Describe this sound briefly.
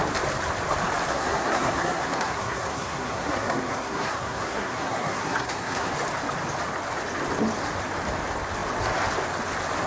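Choppy sea water splashing and washing in a steady rush, with wind on the microphone and a few small splashes.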